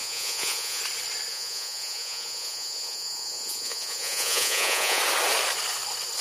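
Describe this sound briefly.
Steady high-pitched insect drone, a constant two-note hum.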